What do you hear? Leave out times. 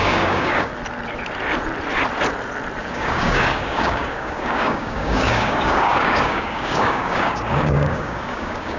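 Wind rush and road noise from a mountain bike being ridden along a paved road, with cars passing, the wind gusting on the microphone.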